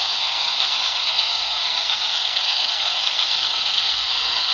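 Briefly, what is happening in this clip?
Model diesel switcher locomotive running along the layout track pulling freight cars: a steady whir and rattle of its motor, gears and wheels on the rails.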